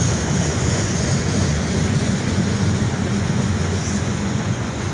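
BNSF train rolling past, a steady noise of wheels on rail and running gear that eases slightly near the end.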